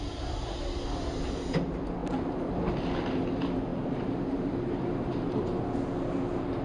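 Black Ship (Kurofune) electric train with a steady running hum. There is a knock at the very start and a click about one and a half seconds in.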